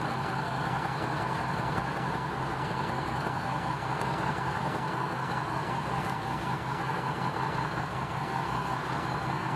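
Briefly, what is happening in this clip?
Vintage rounded-roof transit bus's engine idling steadily with a pulsing low note and a high whine.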